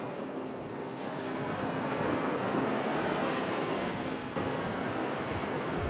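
Ocean surf breaking and washing up the beach, a steady rush that swells as a wave breaks about two and a half seconds in.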